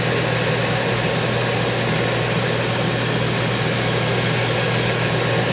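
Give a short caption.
A steady low hum with a constant hiss underneath, unchanging throughout.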